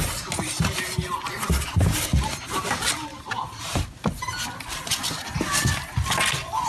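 A Maltese puppy scuffling on the cardboard floor of a box while a hand plays with it: irregular thumps and knocks against the cardboard with rustling in between, the loudest few thumps coming about one and a half seconds in.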